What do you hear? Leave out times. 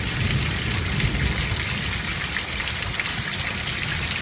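Steady rain falling, a continuous hiss of drops on the ground and leaves.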